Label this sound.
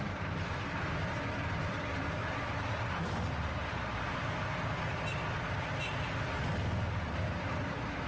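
tank engine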